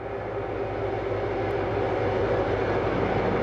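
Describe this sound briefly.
High Speed Train (InterCity 125) with its class 43 diesel power car leading.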